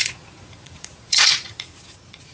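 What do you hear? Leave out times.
Scattered handling sounds of paper basket-weaving: a craft knife cutting rolled paper tubes.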